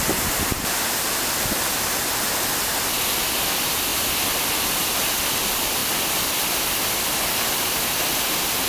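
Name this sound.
waterfall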